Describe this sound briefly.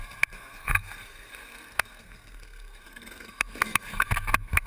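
KTM 250 EXC two-stroke enduro engine revving up and down under riding load, its pitch rising and falling with the throttle. Frequent knocks and rushing noise come from a helmet-mounted camera as the bike goes over rough ground.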